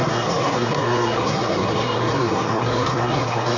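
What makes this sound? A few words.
reversing alarm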